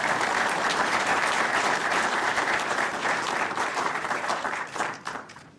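Audience applauding steadily, then dying away about five seconds in.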